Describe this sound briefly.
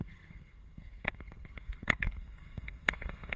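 Mountain bike riding over a dry dirt and gravel trail: steady tyre noise on the loose surface, broken by frequent sharp rattles and knocks as the bike jolts over stones and ruts.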